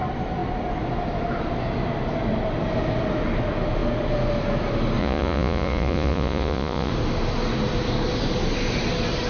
Chiayi Station, Taiwan High Speed Rail - On the platform
On the platform, Traveling by train, Train arrived, Zoom H4n+ Soundman OKM II
Taibao City, Chiayi County, Taiwan